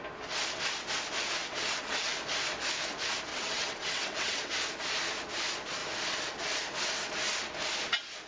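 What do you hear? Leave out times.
Hand sanding of Bondo body filler on an aluminum wheel flare.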